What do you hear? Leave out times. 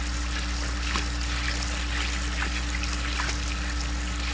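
Water trickling and lapping in a backyard spa, with many small splashes and ticks as a raccoon wades and dabbles at the edge, over a steady low hum.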